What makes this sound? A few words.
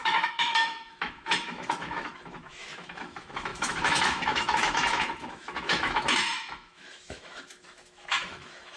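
metal parts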